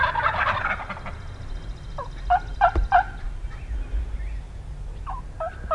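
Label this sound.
turkey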